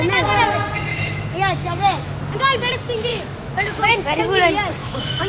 Park St, Park Street area, Kolkata, West Bengal, Inde - Park Street Calcutta
Calcutta - Park Street
Instantané sonore de la rue.
West Bengal, India